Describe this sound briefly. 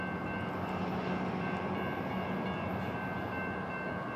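Freight train rolling on through the yard.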